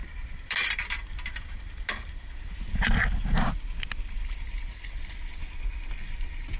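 Splashes and knocks as a landing net is dipped into the lake to scoop up a hooked fish beside the boat, the loudest a little after two and a half seconds in, with wind rumbling on the microphone.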